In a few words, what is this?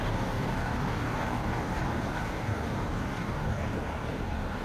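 car engine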